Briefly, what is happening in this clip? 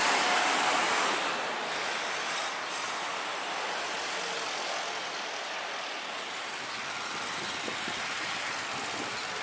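Jet engines of a landing Boeing 767-200 airliner.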